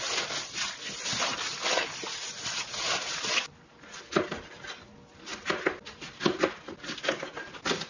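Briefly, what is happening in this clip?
Kitchen preparation sounds.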